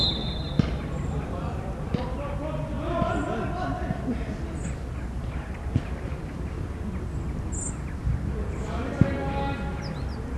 columbiadamm: fußballplatz - the city, the country & me: football ground
Berlin, Germany, 13 December 2009